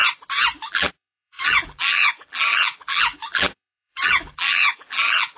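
A monkey calling: quick series of short, high calls in bursts of several, with brief pauses about a second in and again near three and a half seconds in.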